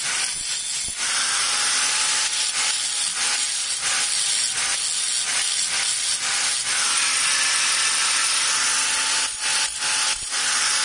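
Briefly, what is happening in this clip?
Handheld electric angle grinder grinding a rebar chisel: a steady hissing grind with a faint motor whine, easing off briefly now and then.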